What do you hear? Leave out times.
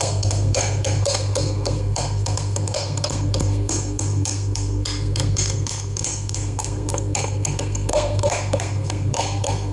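Rapid, irregular clicks and pops made with the mouth and fingers against the face, over a steady low hum.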